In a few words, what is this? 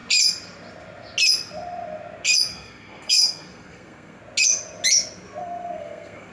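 lovebird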